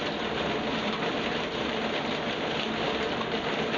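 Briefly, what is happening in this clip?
Steady rain falling from a thunderstorm.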